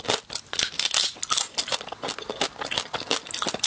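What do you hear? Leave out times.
Close-miked cracking and crunching of small whole spicy crabs' shells as they are pulled apart by hand and bitten, many sharp cracks in quick succession.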